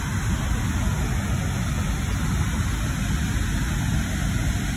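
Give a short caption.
Steady roar of whitewater rushing through a narrow rock canyon, with a deep rumble underneath.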